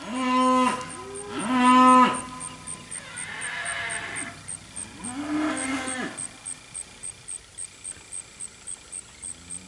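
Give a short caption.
Steers mooing over and over.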